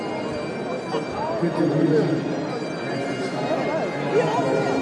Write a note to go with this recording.
Bagpipe on International Whisky Fair Leiden 2009, Zoom H2 recorder